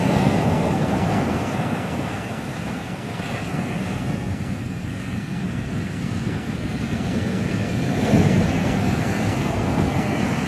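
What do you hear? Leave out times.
Sea surf: waves breaking and washing up a dark sand beach in a continuous rush.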